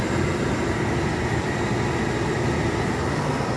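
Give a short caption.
Heavy truck's diesel engine running at steady cruise with road noise, heard inside the cab: a continuous even rumble with a faint steady whine above it.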